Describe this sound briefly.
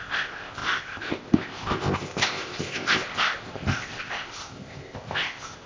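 Staffordshire bull terriers panting during rough play, in uneven breathy puffs.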